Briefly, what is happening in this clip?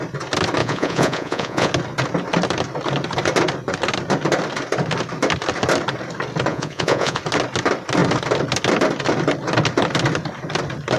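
Steady rain falling close by: many separate drops strike as quick, irregular ticks over a soft hiss.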